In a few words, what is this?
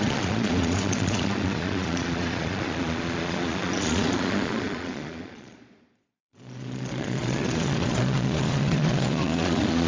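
tractor engine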